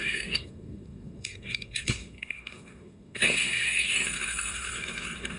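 AntDesign Comma 2.0 fidget coin spinning in its spinner mode, a steady high whir that fades away. A few sharp metallic clicks follow as it is handled, then a second spin starts about three seconds in and fades out near the end.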